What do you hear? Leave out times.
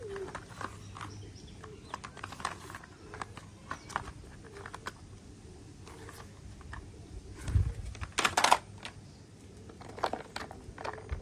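Hard plastic toy vehicles being handled: scattered clicks and clacks as they are picked up, turned over and knocked together.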